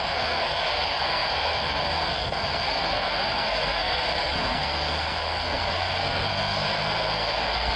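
Jet engines of a twin-engine widebody airliner running at taxi power: a steady rushing noise with a low rumble underneath.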